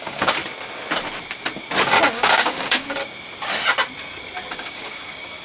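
Shuffling footsteps and rustling of a person getting up and walking away across a woven bamboo floor, with a cluster of scrapes and creaks about two to three seconds in.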